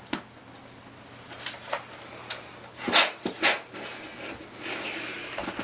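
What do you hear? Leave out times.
Steam iron pressing a jeans hem on an ironing board.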